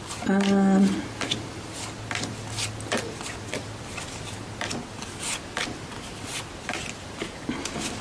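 Stiff cardboard game cards being leafed through by hand, one flicked over every third to half second, each giving a short dry snap.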